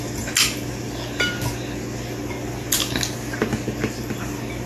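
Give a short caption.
Scattered light clicks and taps of fingers and food against a ceramic plate while eating rice and fried pork by hand.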